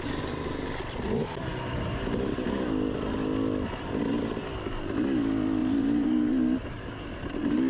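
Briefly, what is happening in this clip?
Dirt bike engines revving in repeated surges, the throttle opened and eased off over and over so the pitch keeps rising and falling.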